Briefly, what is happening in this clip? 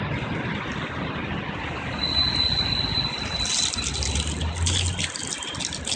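Steady city road-traffic noise from passing cars and trucks.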